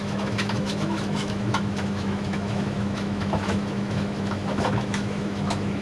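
Small irregular clicks and ticks, about one or two a second, from wires and connectors being handled on a CRT television's chassis board, over a steady low hum.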